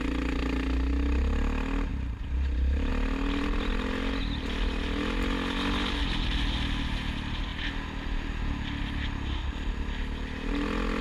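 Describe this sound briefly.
A vehicle engine running with revs rising and falling, with clatter.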